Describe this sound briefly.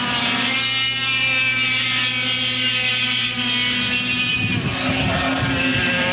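Several two-stroke, air-cooled kart engines racing, their high-pitched notes rising and falling as they rev and pass by, often overlapping.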